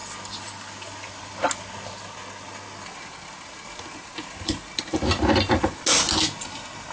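A small metal hand tool clicking and scraping against a thin steel sheet as it is shaped over a wooden block: a single click, then a quick run of clicks and scrapes in the second half, the loudest about six seconds in.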